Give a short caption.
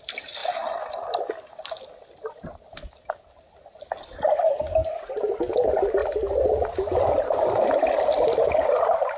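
Shallow sea water sloshing and gurgling, heard muffled from underwater, with scattered small clicks.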